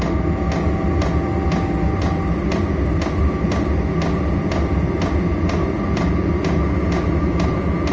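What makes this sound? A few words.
diesel heater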